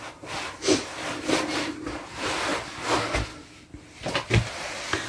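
Split firewood being laid into the firebox of a round steel sauna stove: a series of irregular wooden knocks with scraping and rubbing between them.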